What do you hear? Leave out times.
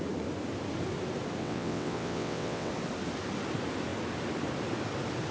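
Fast river water rushing over a small waterfall.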